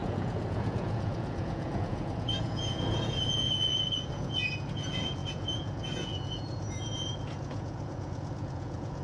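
Freight train moving along the track with a steady low rumble. From about two seconds in, its wheels squeal against the rail in a string of high screeches that stop a little past the middle.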